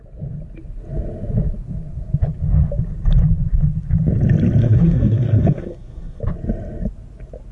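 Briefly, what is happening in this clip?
Muffled water noise picked up by a camera moving underwater: a low rumble with two long surges of sloshing, gurgling water, and a few sharp clicks in between.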